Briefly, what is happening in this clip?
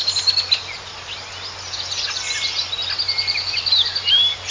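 Songbirds chirping and singing: short sharp chirps, rapid trills and short slurred whistles.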